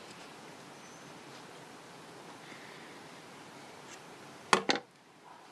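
Scissors snipping crochet yarn: a quick double snip near the end, after a stretch of low steady hiss.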